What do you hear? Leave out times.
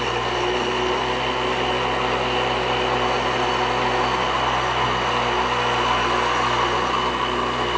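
Handheld immersion blender switching on and running steadily with its blade in a glass mason jar, whipping egg and oil into mayonnaise.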